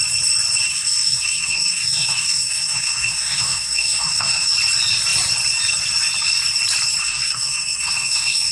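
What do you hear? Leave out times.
Steady high-pitched insect drone, a continuous shrill buzz that holds one pitch without a break.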